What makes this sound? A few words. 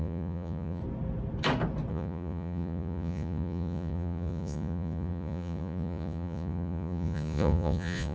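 tool handling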